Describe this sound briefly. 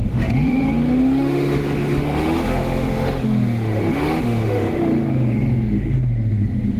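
Chevrolet 350 (5.7 L) V8 running through stock manifolds and a dual exhaust with Flowmaster 40 Series mufflers and no catalytic converters.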